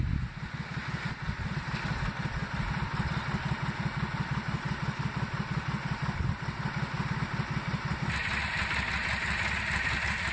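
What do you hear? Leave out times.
An engine idling steadily close by, its firing heard as even low pulses.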